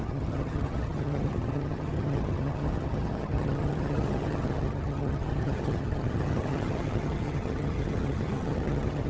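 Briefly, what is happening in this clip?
A moving scooter heard from the rider's seat: a steady, loud rumble of wind buffeting the microphone over the engine and road noise.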